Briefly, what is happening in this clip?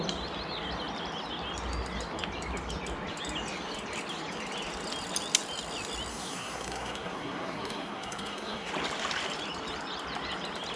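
Riverside ambience: a fast river running steadily over stones, with small birds chirping and singing throughout.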